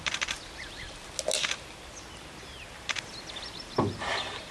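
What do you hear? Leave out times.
Scattered sharp clicks and knocks.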